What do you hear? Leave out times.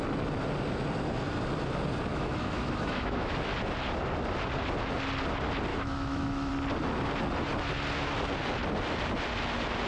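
Motorcycle engine running at road speed, heard from the rider's seat under heavy wind rush on the microphone; the engine note shifts up and down a few times.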